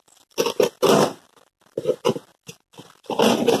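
Short scraping and tearing sounds of a small hand tool being dragged along the taped seam of a cardboard shipping box to slit it open, in three brief bursts. A voice starts near the end.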